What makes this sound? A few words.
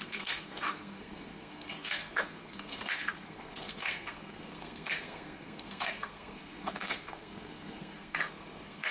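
okra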